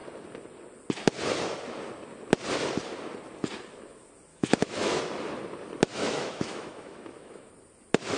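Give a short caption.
Fireworks display.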